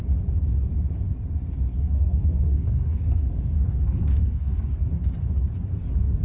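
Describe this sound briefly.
Steady low road and tyre rumble inside the cab of a Rivian electric pickup truck on the move.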